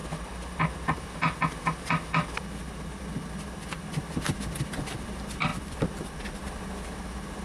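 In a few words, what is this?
crinkling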